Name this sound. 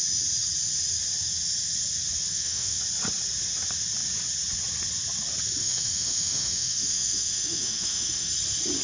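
insects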